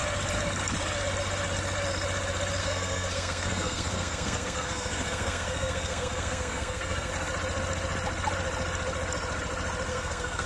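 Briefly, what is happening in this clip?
A motorcycle engine running steadily while riding.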